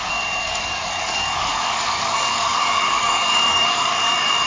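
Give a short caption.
Handheld hot air gun running, a steady rush of blown air with a high motor whine.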